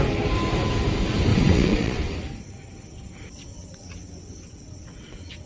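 Electric suburban local train running past, a loud steady rumble and rattle of the coaches, which drops away about two and a half seconds in to a much quieter background with a few faint clicks.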